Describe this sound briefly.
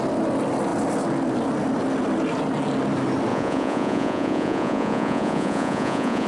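Engines of a pack of pickup-bodied race trucks running at racing speed, several at once, their pitches rising and falling as they lift into the turns and accelerate out.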